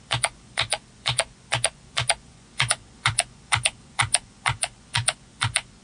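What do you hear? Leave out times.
Mechanical keyboard with Kailh BOX Night Firefly clicky switches, SA-profile ABS keycaps, an FR4 plate and an aluminium case, typed on fast and continuously with crisp clicks.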